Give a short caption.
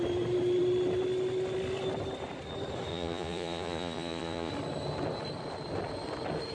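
Test Track ride vehicle speeding up the high-speed run to about 65 mph.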